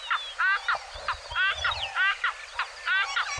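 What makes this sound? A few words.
bird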